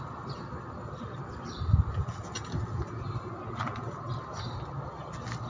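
Birds chirping now and then over a steady high-pitched hum, with one dull thump about one and a half seconds in.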